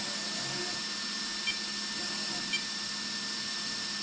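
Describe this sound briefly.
Steady whirring hum with a thin high whine held at one pitch, and a few faint ticks scattered through it.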